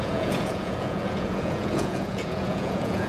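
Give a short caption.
Two-car electric street tram rolling past close by on its rails: a steady rumble of wheels on track with a low hum, broken by irregular sharp clicks and clacks.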